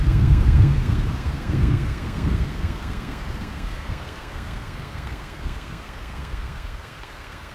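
Rain falling as a steady hiss under a deep rolling rumble of thunder. The rumble is strongest about a half and one and a half seconds in, then dies away as the whole sound fades steadily lower.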